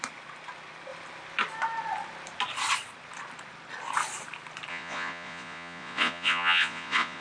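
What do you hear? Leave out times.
A metal spoon stirring chopped raw tomatoes in a large metal pot, squelching, with sharp clinks and knocks of the spoon against the pot.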